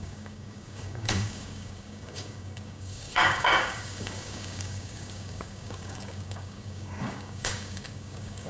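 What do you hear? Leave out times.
Kitchen clatter of pans and utensils as steaks go onto a grill.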